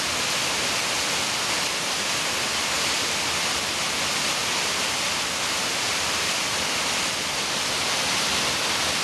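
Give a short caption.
Creek waterfall cascading over rocks: a loud, steady, unbroken rush of white water.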